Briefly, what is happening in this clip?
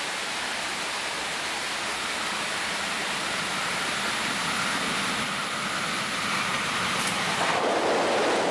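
A passenger train passing close at speed, its carriages making a loud rushing noise of wheels and air.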